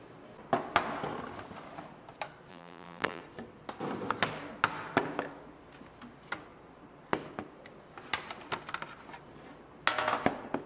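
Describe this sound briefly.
Tableware clattering: scattered sharp clinks and knocks of dishes and utensils, some ringing briefly, coming in small clusters.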